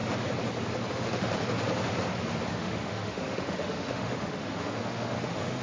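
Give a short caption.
Bandit Beast Model 3680 wood grinder running steadily under load as it shreds logs: a constant low engine hum under a dense crackling and crunching of wood, with a couple of sharper cracks.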